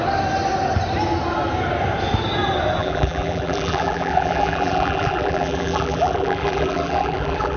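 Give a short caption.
A basketball bouncing on a hardwood gym floor during play, with players' and spectators' voices carrying through the large, echoing hall.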